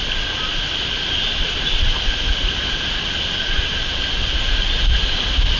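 Outdoor ambience: uneven low wind rumble on the microphone under a steady high-pitched drone.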